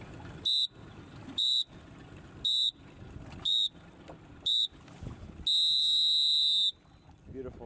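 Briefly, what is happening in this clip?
Sailing race start horn sounding a countdown over steady wind and water noise.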